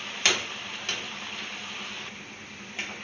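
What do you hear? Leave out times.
Grated potato shreds deep-frying in hot oil in a metal kadhai, a steady sizzle as they start to crisp. A few sharp clicks of a metal spoon knocking against the pan as they are stirred.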